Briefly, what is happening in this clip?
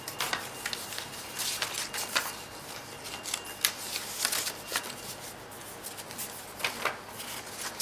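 Printed paper leaflets being handled, leafed through and shuffled: irregular crisp rustling of paper with scattered sharper snaps.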